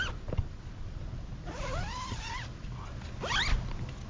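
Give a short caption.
Tent zip being pulled in several separate strokes, each a zipping rasp whose pitch bends with the speed of the pull.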